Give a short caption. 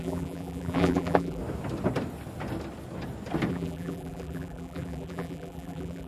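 Narrow-gauge train rolling slowly over points and rail joints: irregular clunks and knocks from the wheels over a steady rumble.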